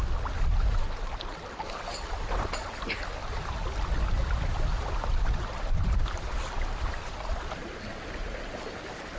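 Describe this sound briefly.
A stream running.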